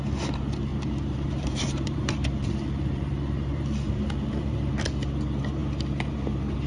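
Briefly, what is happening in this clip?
Paper CD booklet and disc packaging handled by hand, giving scattered light clicks and rustles.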